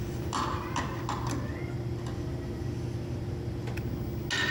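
A few light clicks and knocks of magic-trick props being handled, a yellow cube and a hollow box, with a louder knock near the end, over a steady low hum.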